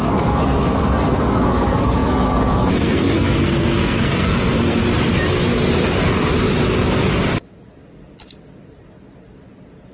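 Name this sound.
computer keyboard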